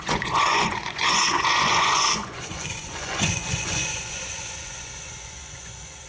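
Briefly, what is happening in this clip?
Nespresso Lattissima Touch running its milk-circuit cleaning cycle: a loud hiss of steam and water through the milk spout.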